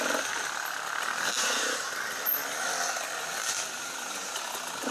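Enduro motorcycle engine ridden slowly at low revs over a rough dirt track. It is briefly louder at the start, then runs quieter with its pitch rising and falling on the throttle, with two sharp knocks about one and a half seconds in and near four seconds.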